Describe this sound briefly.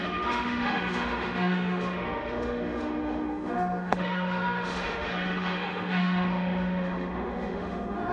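A ring of church bells rung half-muffled: a continuous, even sequence of bell strikes in which each bell sounds one clear open stroke and one dull muffled stroke in turn. This is the traditional ringing for mourning or remembrance.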